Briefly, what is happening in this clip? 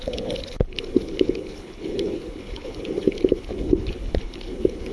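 Underwater sound picked up by a submerged camera: muffled water movement with a steady low hum and scattered sharp clicks.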